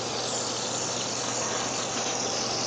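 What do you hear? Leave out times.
Fidget spinner spinning in the hand, its bearing giving a steady, high-pitched whir.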